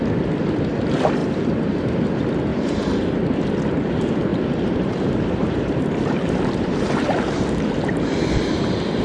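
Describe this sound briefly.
Steady rush of river water and wind at the bank. A few short knocks and clicks from handling the baitcasting rod and reel sit on top.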